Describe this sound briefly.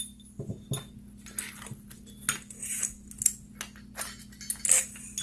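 Brass lamp fittings and milk glass parts clinking and clicking against each other as a small lamp is taken apart by hand. The clinks are scattered.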